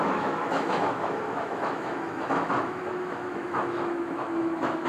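Train wheels clicking irregularly over rail joints and points while running along a station platform, heard from the driver's cab. A steady whining tone joins about two and a half seconds in.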